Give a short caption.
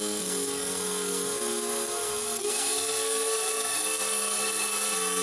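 Small DC-motor pump of a homemade mini air conditioner running with a steady, high-pitched whine.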